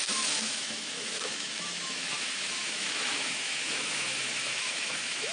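Beef and mushrooms sizzling on a hot cast-iron grill pan, with a steady hiss. The sizzle is louder for about the first second, then settles.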